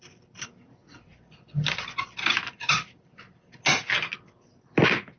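Hands working thin wire at a workbench: a scatter of small metallic clicks and rustles, with the sharpest click near the end.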